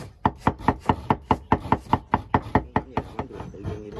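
Knife chopping quickly on a cutting board, about five even strokes a second, turning softer and less regular near the end.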